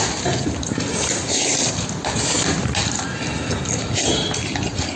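A person eating instant noodles with a fork from a plastic container: slurping and chewing in irregular bursts, with a few sharp clicks of the fork on the plastic.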